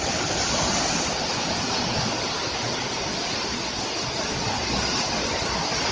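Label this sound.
rain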